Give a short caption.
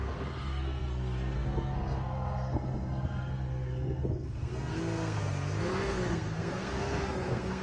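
Can-Am Maverick 1000 side-by-side's V-twin engine running under throttle through sand dunes, its pitch rising and falling as the driver works the throttle, heard from inside the open cab with wind noise.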